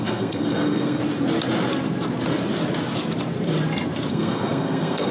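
Flat puzzle-lamp pieces being bent and slotted into each other by hand, with a few sharp clicks and taps as they catch, the loudest about one and a half seconds in.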